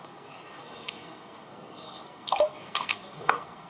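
Kitchen knife scraping and cutting the skin off an elephant foot yam, a cluster of short scrapes about two and a half seconds in.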